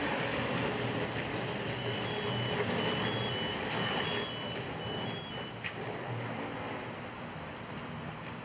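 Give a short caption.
Fire hoses spraying water onto a burning garbage truck.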